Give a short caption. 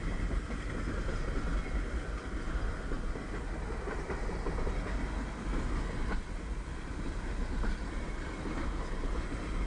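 CSX freight train rolling past.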